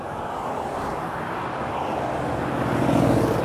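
Road traffic passing, with a motorcycle and cars going by; the tyre and engine noise swells to its loudest about two and a half seconds in, then eases.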